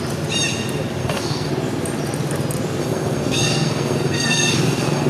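Macaque's short, high-pitched calls, three of them, each rising and falling in pitch: one about half a second in and two close together past the middle. A steady low hum runs underneath.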